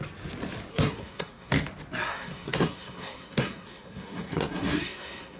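Flaps of a large cardboard box being pulled open and folded back: a series of dull knocks, about one a second, with rustling of cardboard between them.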